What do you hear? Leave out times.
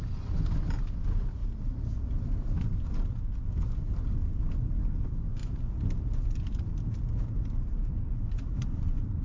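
Hyundai Creta's 1.5-litre four-cylinder petrol engine and road noise making a steady low rumble while driving, with frequent small clicks and knocks from the road surface.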